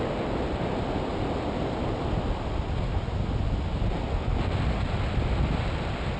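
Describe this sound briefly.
Wind rushing over an action camera's microphone in paraglider flight.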